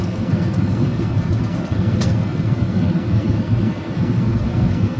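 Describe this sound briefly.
Napa cabbage cooking in a stainless steel wok over a gas flame, over a steady low rumble.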